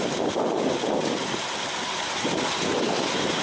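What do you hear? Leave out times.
Car engine idling steadily, with its level swelling and easing irregularly.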